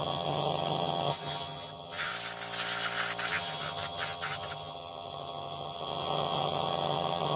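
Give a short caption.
A compressed-air blow gun hissing in short blasts and longer bursts as it blows dust out of a chainsaw's air filter and engine housing. A steady motor hum runs underneath.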